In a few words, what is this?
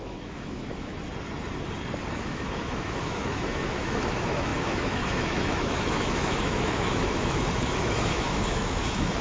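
traffic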